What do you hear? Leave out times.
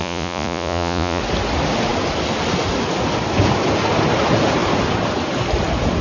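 Sea waves washing and splashing against the concrete blocks and rocks of a breakwater, with wind buffeting the microphone.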